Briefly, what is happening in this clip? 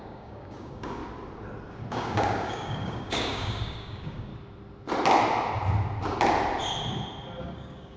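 Squash rally.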